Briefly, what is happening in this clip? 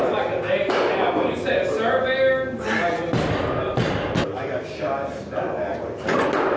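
Sharp clanks and knocks of barbell and plates in a weight room, about six of them.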